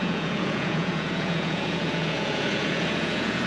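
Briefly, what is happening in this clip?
Kioti NS6010 tractor's diesel engine running steadily as it pulls a crimper through old corn stalks, with a constant rushing noise over the engine hum.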